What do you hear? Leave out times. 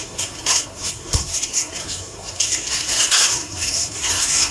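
Crisp crackling and squeaking of leaves being pulled off a small head of white cabbage by hand, with a few soft knocks on a wooden cutting board.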